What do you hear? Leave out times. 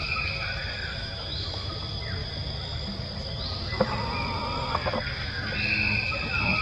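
Forest ambience: insects keep up a steady high-pitched drone.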